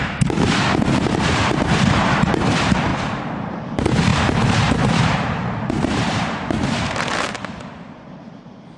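Aerial fireworks bursting overhead: a dense crackle full of sharp pops, renewed by fresh bursts about a second, three and a half and five and a half seconds in, then dying away over the last two seconds.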